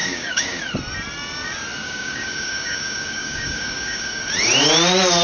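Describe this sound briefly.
DJI Phantom 4 Pro quadcopter's electric motors and propellers spinning up and idling with a steady high whine.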